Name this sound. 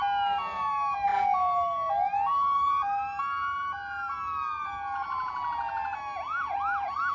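siren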